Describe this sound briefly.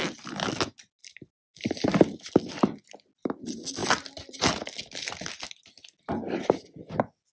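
Cardboard box and plastic wrapping being unwrapped and handled.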